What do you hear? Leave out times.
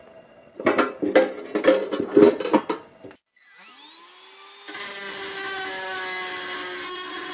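Workshop tool work on metal parts: scattered clicks, knocks and short scraping strokes.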